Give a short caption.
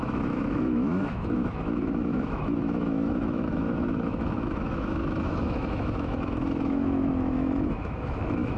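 300 cc two-stroke enduro motorcycle engine running under way, revving up and dropping back as the rider accelerates and shifts.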